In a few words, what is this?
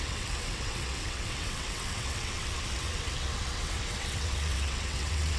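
ambient rumble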